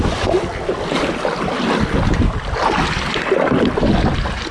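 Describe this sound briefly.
Kayak paddle strokes: the blades dipping and splashing in the water in a repeated rhythm, with water washing against the hull. Wind buffets the microphone with a low rumble throughout.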